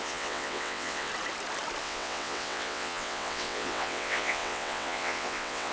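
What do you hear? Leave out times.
Shallow rocky stream running steadily over stones.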